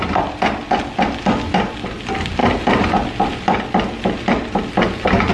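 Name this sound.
frying pan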